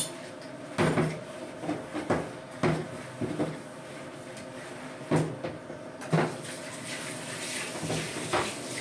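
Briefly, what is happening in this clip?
Dishes and cutlery clattering on a kitchen counter: trays, plates and utensils knocked and set down in irregular clinks and knocks.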